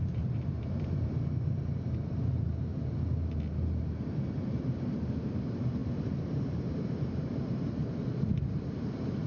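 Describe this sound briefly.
Cabin noise inside an Embraer E145 regional jet during takeoff and climb: a steady, heavy rumble from its rear-mounted Rolls-Royce AE 3007 turbofans and the rush of air past the fuselage.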